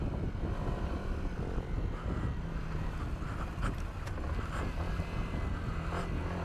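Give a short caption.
Yamaha dirt bike engine running under throttle while riding off-road, its pitch rising and falling as the throttle opens and closes.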